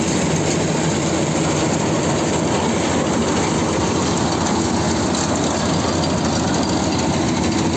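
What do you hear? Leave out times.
Agri Prime combine harvester running while harvesting wheat: a loud, steady mechanical din of engine and threshing machinery.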